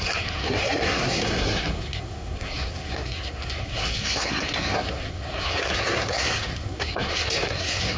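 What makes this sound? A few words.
elephant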